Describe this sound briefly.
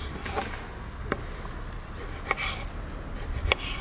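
Knife slicing tomatoes on a wooden cutting board.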